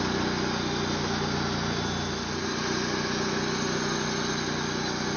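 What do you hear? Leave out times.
Wood-Mizer LX150 portable bandsaw mill running, its engine driving the band blade through a red oak log.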